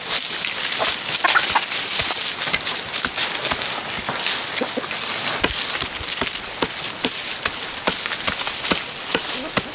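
Cleaver chopping raw beef on a wooden log block, hand-mincing the meat: sharp knocks, about two or three a second, with chickens clucking.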